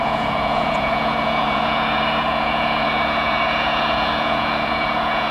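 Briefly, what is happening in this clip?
Antonov An-225 Mriya's six D-18T turbofans running at taxi power: a steady, many-toned whine over a hum.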